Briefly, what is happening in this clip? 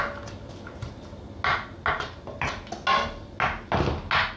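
Wooden spatula stirring chopped onions in a non-stick frying pan, knocking against the pan: two single knocks.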